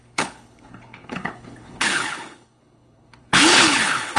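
Hamilton Beach food processor pulsed in short bursts, its blade grinding dry instant ramen noodle blocks into powder. There is a brief burst just after the start, another about two seconds in, and two close together near the end, with the motor's pitch rising and falling on each pulse.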